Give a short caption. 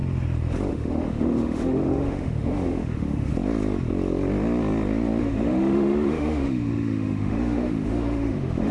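Yamaha YZ250FX dirt bike's single-cylinder four-stroke engine, revving up and falling back again and again as the throttle is worked on the trail.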